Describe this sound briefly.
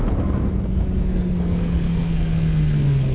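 Sport motorcycle's engine running at speed under heavy wind rush.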